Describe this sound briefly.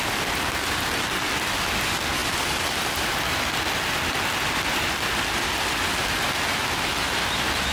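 Steady rain falling, a constant even hiss of rain on surfaces.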